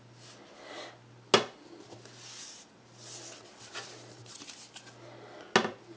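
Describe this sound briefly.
A round glass sign with a cardboard backing being turned over and handled: cardboard and glass rubbing and scraping.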